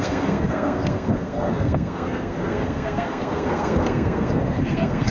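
Wind buffeting an outdoor microphone as a steady low rumble, with faint voices of players and spectators across the field.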